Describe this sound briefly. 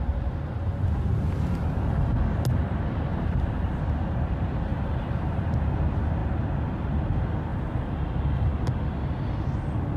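Steady low rumble of road and engine noise inside a moving car's cabin in traffic.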